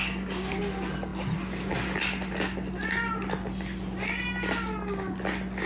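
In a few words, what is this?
cat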